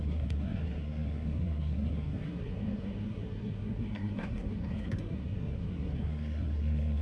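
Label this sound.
machine hum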